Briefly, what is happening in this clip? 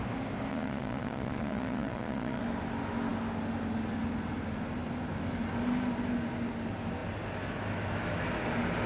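Diesel city buses running and pulling away.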